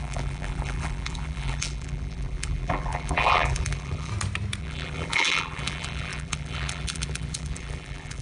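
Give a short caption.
Steel wood-burning stove being handled: two short metal scrapes and clanks.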